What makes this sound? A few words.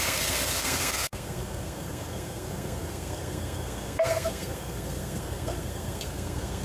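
frying food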